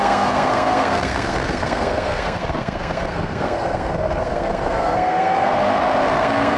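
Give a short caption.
Alfa Romeo 1490 boxer flat-four engine of a Le Gallen LLG82 Group C racing car, heard from onboard at speed. Its note rises in pitch several times as it pulls through the gears, with brief drops between, over heavy wind noise in the open cockpit.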